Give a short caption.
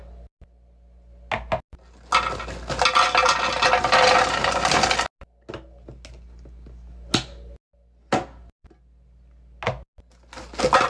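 Hard plastic snack canisters being handled: sharp clicks and knocks of the flip-up lid and latches opening and shutting. Four spells of crinkling and pouring.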